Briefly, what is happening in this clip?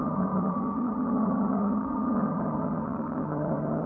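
Gongs played as a continuous gong-bath wash.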